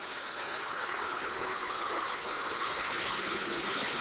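Scania truck's diesel engine pulling away and driving slowly past close by, growing louder over the first second and then running steadily.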